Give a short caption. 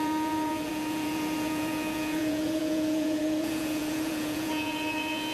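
CNC router spindle running a half-inch downcut spiral bit through a wooden blank, a steady machine whine with several held tones, over the running vacuum pump that holds the blank down.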